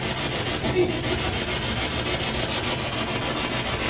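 A steady, rasping hiss with a fast, even flutter running through it.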